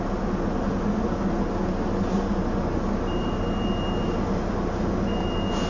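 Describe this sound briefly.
A Rotem Silverliner V electric commuter rail car standing at a station with its onboard equipment humming steadily.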